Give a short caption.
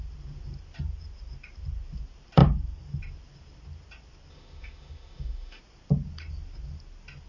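Wax candle rubbed across paper on a table in low, dry scraping strokes, with a few dull knocks.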